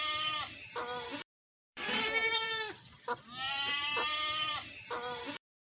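Goat bleating: long quavering bleats mixed with short ones, the same run of bleats heard twice, stopping shortly before the end.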